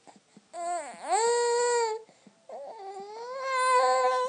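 Infant girl vocalizing in two long, loud, high-pitched calls: the first, about half a second in, dips and then holds one pitch; the second, starting about two and a half seconds in, rises and holds.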